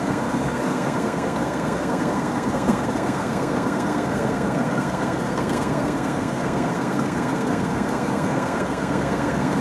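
Vehicle engine idling steadily, close by.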